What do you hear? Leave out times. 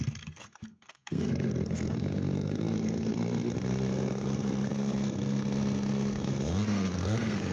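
Echo Green 24cc two-stroke brush cutter engine being pull-started.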